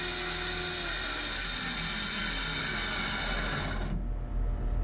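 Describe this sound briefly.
Corded circular saw running and cutting through 3/8-inch plywood, a steady high motor whine mixed with the noise of the blade in the wood.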